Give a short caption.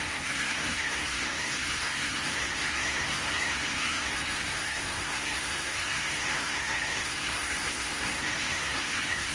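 Large sawmill band saw running and cutting through a wooden slab: a steady mechanical whirr and hiss over a constant hum.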